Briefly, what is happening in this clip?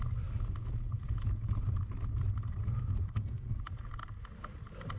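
Mountain bike being ridden over a rough trail: heavy wind rumble on the microphone, with frequent rattles and knocks from the bike over bumps.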